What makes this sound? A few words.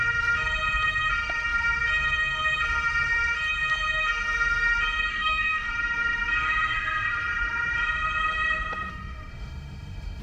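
siren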